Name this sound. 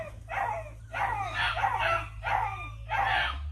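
dog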